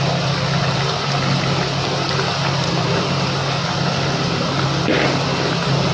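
Gram-flour pakoras deep-frying in hot oil in a karahi: a steady sizzle and bubbling over a low steady hum. A single sharp knock about five seconds in.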